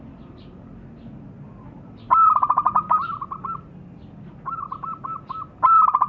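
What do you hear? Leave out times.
Zebra dove (perkutut) cooing.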